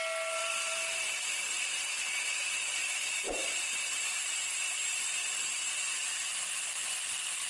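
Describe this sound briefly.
Handheld angle grinder running steadily and cutting through a stone countertop: a constant high whine over a gritty hiss.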